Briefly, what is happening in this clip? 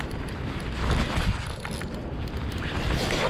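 Wind buffeting the microphone, with scattered knocks and clicks throughout.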